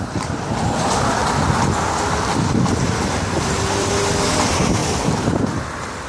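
Traffic on a wet street heard from a moving carriage: tyre hiss and engine rumble that swell and then ease near the end as a van passes close by, with wind buffeting the microphone.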